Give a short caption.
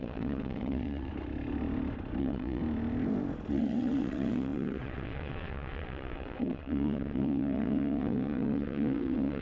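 Motor vehicle engine running under way, its pitch wavering up and down, over a steady low road-and-wind rumble.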